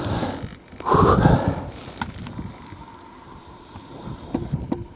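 Handling noise as the camera is swung around: rustling, loudest about a second in, and a few sharp clicks.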